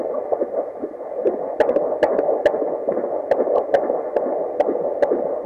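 Fetal heartbeat heard through a Doppler monitor: a steady hiss with a fast, regular pulse, a little over two beats a second.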